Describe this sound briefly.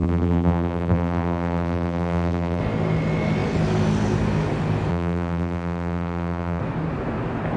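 City street traffic.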